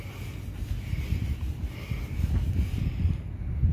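Wind buffeting and handling noise on a phone microphone held close to the paint: an uneven low rumble that grows busier in the second half.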